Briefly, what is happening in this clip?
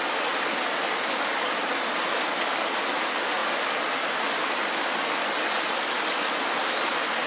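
Mountain stream rushing and splashing over rocks in a small cascade, a steady, unbroken sound.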